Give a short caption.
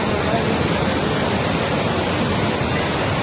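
Fast-flowing floodwater rushing and churning: a steady, dense noise of torrential water.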